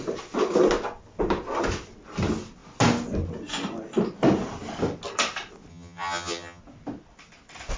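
Irregular knocks, bumps and clatter of objects being handled, with a few sharper knocks about two and a half, four and five seconds in.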